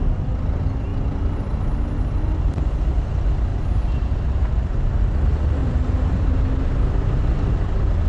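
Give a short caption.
A car driving in city traffic: steady engine and road rumble, with the engine note rising and falling a few times as it speeds up and slows.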